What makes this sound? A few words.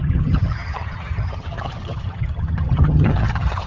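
water splashing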